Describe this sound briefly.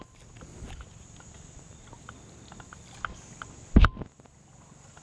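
A canoe being paddled.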